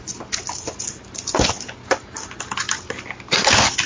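Foil trading-card booster pack wrapper crinkling and crackling in the hands as it is worked open, with a sharp crackle about one and a half seconds in and the loudest rip near the end.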